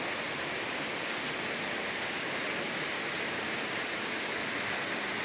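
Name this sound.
stream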